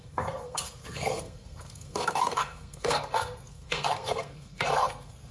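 Steel ladle stirring and scraping through curd rice in a large metal pot, knocking against the pot several times. The strokes start about half a second in and come irregularly.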